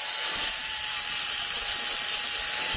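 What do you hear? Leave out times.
Electric angle grinder running with a steady high whine as its abrasive disc grinds the surface of a cast-iron Singer sewing machine stand frame. The grinding hiss swells several times as the disc is pressed harder into the metal.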